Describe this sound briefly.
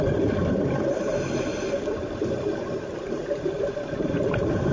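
Scuba diver breathing through a regulator, heard underwater.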